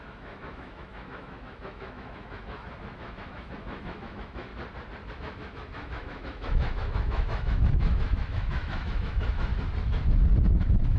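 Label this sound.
steam train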